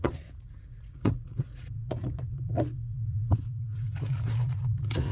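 Irregular clicks and knocks of bolts and hand tools as a power seat is bolted back down to the floor of a 1999 Jeep Grand Cherokee. A steady low hum comes in about one and a half seconds in, and a fuller, louder sound starts near the end.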